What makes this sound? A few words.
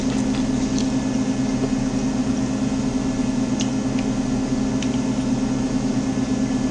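hum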